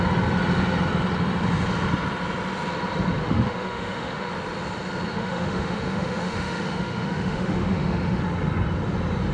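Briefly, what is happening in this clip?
Kubota DC-105X rice combine harvester's diesel engine running steadily, with the steady whir of its machinery.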